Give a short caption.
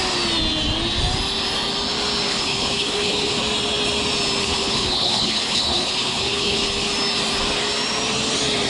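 Angle grinder fitted with a sanding disc switching on and running steadily while power-sanding a spalted wood workpiece.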